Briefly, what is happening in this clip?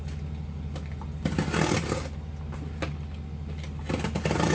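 A knife scoring cardboard along a straight edge.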